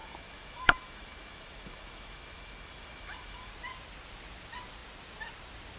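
A cairn terrier gives one short, sharp yip about a second in. Faint short chirps follow later.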